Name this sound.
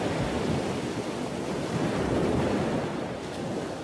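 ocean waves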